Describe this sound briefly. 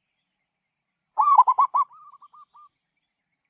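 Zebra dove (perkutut) singing.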